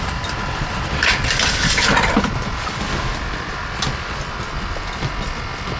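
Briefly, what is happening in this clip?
Handling noise: scattered clicks and knocks.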